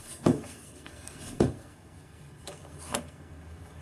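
Four sharp clicks and knocks of the opened Shackman 102 camera's small metal parts being handled on a table, the loudest about one and a half seconds in.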